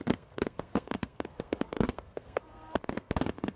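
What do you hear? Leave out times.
A wide starmine fireworks barrage: aerial shells bursting in rapid, overlapping succession, dozens of bangs and cracks.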